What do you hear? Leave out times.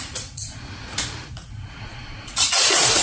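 Red adhesive sealing tape being pulled off its roll in about a dozen short, loud, hissing pulls at irregular intervals, and stuck across a door to seal it.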